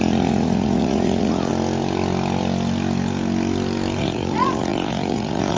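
Engine of a small wooden racing boat running steadily at speed across open water.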